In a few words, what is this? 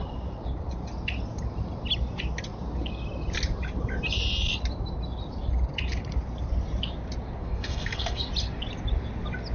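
songbird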